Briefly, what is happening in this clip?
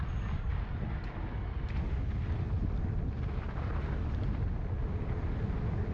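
Wind buffeting the microphone of a mountain bike descending a dirt singletrack, a steady low rumble with scattered clicks and rattles from the bike over the rough trail.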